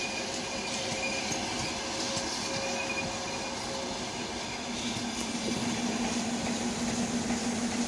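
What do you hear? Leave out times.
Long passenger train of sleeper coaches rolling past on the rails, with a steady rumble and the clatter of wheels over the track.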